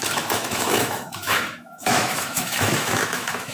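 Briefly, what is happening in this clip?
A cardboard shipping box being opened: a box cutter slitting the packing tape and the tape pulled away in irregular scraping strokes.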